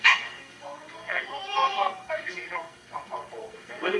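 A newborn baby fussing, with a few short cries that waver in pitch, heard through a TV speaker.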